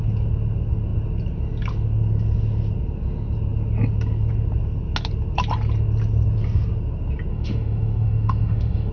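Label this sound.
shaker bottle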